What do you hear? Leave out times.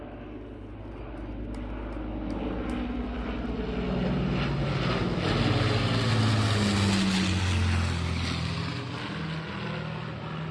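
Avro Lancaster bomber's four Rolls-Royce Merlin piston engines in a low flypast.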